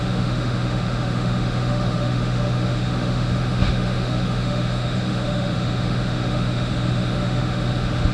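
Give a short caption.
Cabin sound of a single-engine high-wing light aircraft in cruise: the piston engine and propeller drone steadily with airflow noise.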